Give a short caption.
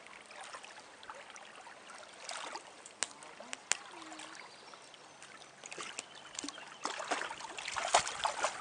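Small waves lapping along a gravel lakeshore.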